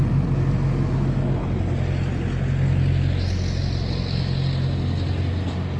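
Drain-jetting truck's engine and high-pressure pump running steadily with a low, constant hum, while a jetting hose clears a blocked kitchen drain line; a higher hiss joins for about a second and a half past the middle.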